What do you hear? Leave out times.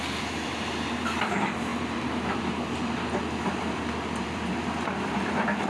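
Hyundai hydraulic excavator's diesel engine running steadily under load, with a tone that swells and fades as the hydraulics work the boom. Scattered knocks and splashing come from the bucket digging at the riverbank and in the water.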